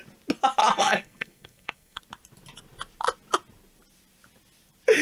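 A man laughing helplessly: short breathy gasps and squeaks come in bursts, then after a pause of about a second and a half his laughter turns into a high, wavering wail near the end.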